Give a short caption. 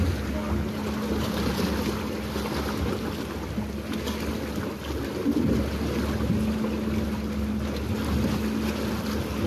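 Sea waves washing and breaking against a rocky shore, with wind on the microphone.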